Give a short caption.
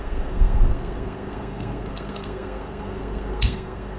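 Scattered clicks of a computer mouse and keyboard as pen-tool anchor points are placed.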